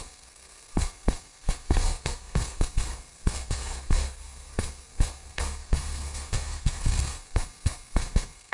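Irregular light taps and knocks close to the microphone, several a second, over a low rumble.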